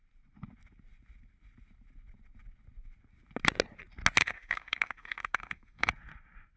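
Soft rustle of grass against the dog's body and the harness-mounted camera, then, from a little past halfway, a quick series of sharp knocks and rattles from the harness and camera mount as the dog jerks and twists its head around.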